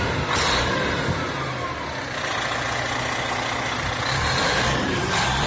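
Diesel engine of a fire department aerial ladder truck running as the truck starts to pull away, a steady low rumble with two short bursts of hiss, about half a second in and near the end.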